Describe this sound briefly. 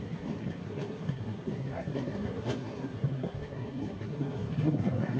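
Running noise of a passenger express train heard from its own coach: a continuous rumble of wheels on the rails, with scattered sharp clicks from rail joints.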